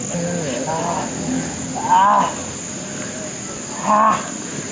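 A person's short wordless vocal calls, two louder ones about two seconds apart with fainter ones before them, over a steady high-pitched drone of insects.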